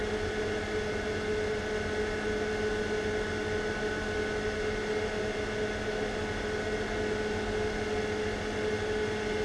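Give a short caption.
Steady mechanical hum of running workshop machinery, holding a few constant tones.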